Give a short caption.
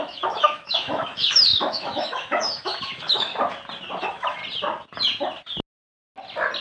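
A brood of young chicks peeping almost without pause.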